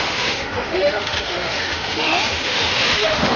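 Clear plastic bag crinkling in two bursts of rustle, one at the start and a longer one from about two seconds in, over the chatter of voices around a market stall.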